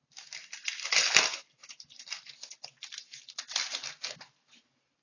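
Upper Deck SP Authentic hockey trading cards being handled and flicked through, a quick run of light papery clicks and rustles for about four seconds, loudest about a second in.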